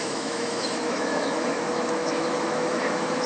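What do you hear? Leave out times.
Airbus A319's jet engines droning steadily as the airliner climbs away after takeoff.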